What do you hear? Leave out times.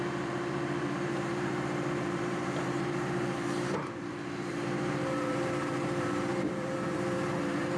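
A Caterpillar 330F hydraulic excavator's diesel engine running steadily under working load while the concrete pulverizer is worked, with a few sharp knocks and short dips in level along the way.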